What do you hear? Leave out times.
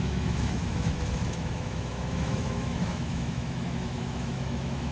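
Scania K340EB coach's engine and drivetrain heard from inside the passenger cabin as the bus gets under way and drives on, the engine note stepping up and down through the gears.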